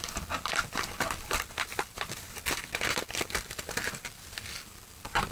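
Clear plastic lure packaging crinkling and crackling in the hands as a fishing jig is worked out of it. The sound is an irregular run of small crackles that thins out near the end.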